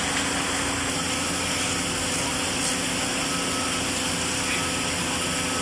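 Steady mechanical hum with hiss and a few faint steady tones.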